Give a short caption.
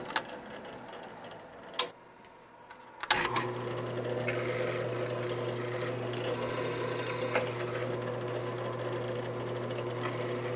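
Bench drill press motor running with a steady hum while its twist bit cuts holes through aluminium plate, the cutting heard as several short stretches of hiss.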